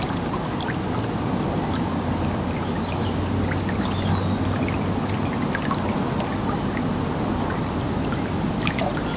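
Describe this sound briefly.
Small waves lapping steadily on a pebble loch shore.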